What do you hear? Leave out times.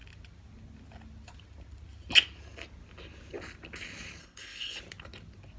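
Chewing a big mouthful of Warheads sour chewy candy cubes: soft, wet mouth noises and small clicks.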